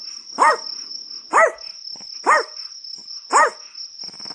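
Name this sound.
dog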